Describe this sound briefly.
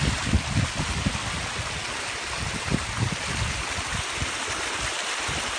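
Spring water running steadily along a narrow channel cut in the travertine.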